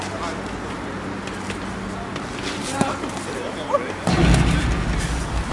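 Outdoor softball-field ambience with faint distant voices of players, a single sharp knock about two and a half seconds in, and a loud burst of low rumble on the microphone about a second later.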